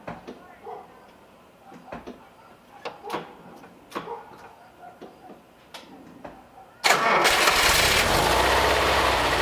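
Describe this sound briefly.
A few faint clicks and knocks.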